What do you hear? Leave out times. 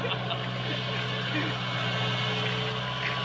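Kubota combine harvester's diesel engine running steadily as the machine drives along the road, an even deep hum.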